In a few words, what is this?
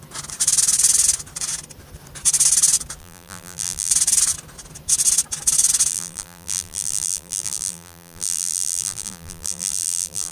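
marker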